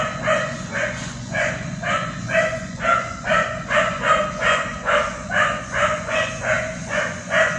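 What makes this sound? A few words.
cleaver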